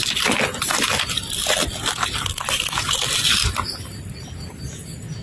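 A knife crunching and scraping through stony soil and dry leaf litter as a large wild mushroom is dug out, a dense crackling for about four seconds. Near the end it falls to a few faint scrapes.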